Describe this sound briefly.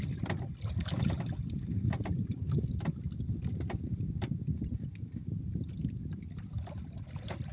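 Wind noise on the microphone and water lapping against the hull of a small outrigger boat at sea, a low unsteady rumble with scattered light clicks and taps.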